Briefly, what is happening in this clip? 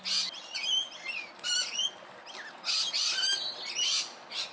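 Rainbow lorikeets and galahs calling.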